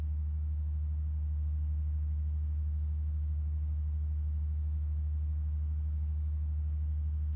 Rhein, Köln Deutz, Germany - ship engine, multiple drone
passenger ship idling at the landing stage, deep engine drone
(Sony PCM D50, DPA4060)